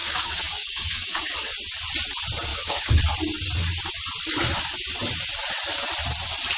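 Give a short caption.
Cola-and-water bathwater sloshing as a body shifts around in a bathtub, over a steady hiss.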